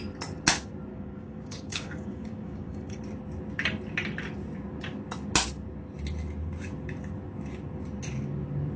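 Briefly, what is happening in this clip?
Eggs being cracked with a knife blade over a stainless steel bowl: scattered sharp taps and metallic clinks, some briefly ringing.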